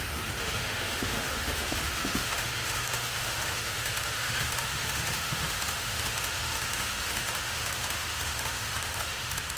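Märklin H0 model train running along the track: a steady rushing hiss of wheels on rails over a low motor hum, with a couple of short clicks about one and two seconds in.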